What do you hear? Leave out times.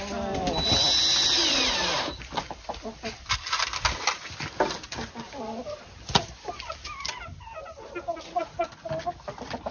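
Chickens clucking, many short calls throughout, with scattered sharp clicks and knocks.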